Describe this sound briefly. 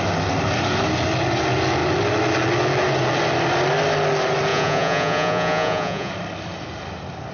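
A pack of non-winged sprint cars racing, their engines rising and falling in pitch as they throttle on and off.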